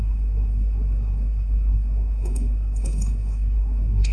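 Computer mouse clicking, a single click about halfway through, a quick cluster of clicks a little later, and another near the end, over a steady low electrical hum.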